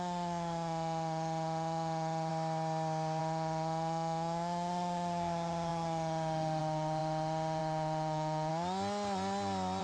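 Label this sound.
chainsaw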